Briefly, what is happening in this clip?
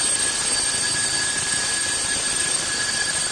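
Antique mechanical alarm clock's twin bells ringing loudly, the hammer striking them in a continuous rapid ring as the alarm trips at its set time.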